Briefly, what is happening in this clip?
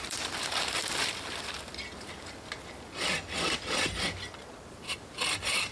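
Agawa Canyon Boreal21 folding bow saw cutting through the trunk of a thin dead standing tree.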